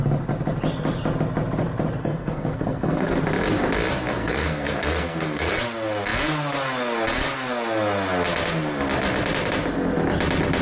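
Honda Nova Dash 125 two-stroke engine through a DBS expansion-chamber exhaust, idling, then blipped several times about two and a half seconds in, the revs rising and falling, before settling back to idle near the end.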